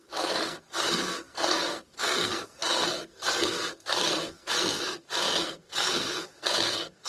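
Drifta Stockton pocket chainsaw, a length of chainsaw chain with grab handles at each end, rasping through a dead branch about two inches thick. It is pulled backwards and forwards in even strokes, about two a second.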